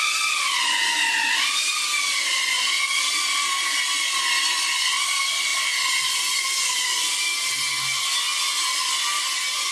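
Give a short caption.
FPV drone in flight.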